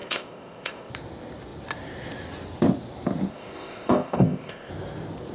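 Small metallic clicks and taps of a screwdriver working a brass threaded insert into a turned wooden handle, with a few louder knocks a little past halfway as the handle is handled.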